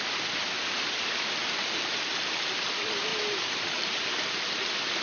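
Steady rush of creek water spilling over granite ledges into a rock pool.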